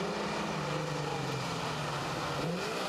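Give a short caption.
First-generation Ford Mustang fastback drifting past under hard throttle, its engine note rising and falling with the revs.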